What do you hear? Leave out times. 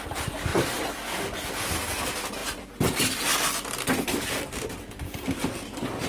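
Hands opening a cardboard box: the lid rubbing and scraping as it slides off, with irregular taps and clicks of cardboard and plastic packing.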